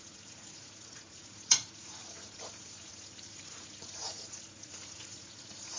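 A metal spatula stirring hot, ghee-roasted wheat flour in a metal kadai, with a faint sizzle. The spatula strikes the pan once with a sharp clink about one and a half seconds in, and a few softer scrapes follow.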